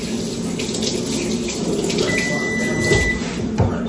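Kitchen faucet running into a sink, a steady rush of water. A faint thin high tone sounds for about a second midway, and there is a single knock near the end.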